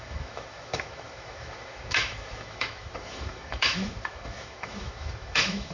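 Rolling pin clicking as it is rolled back and forth over bread dough: three sharp, loud clicks about a second and a half apart, with fainter clicks between.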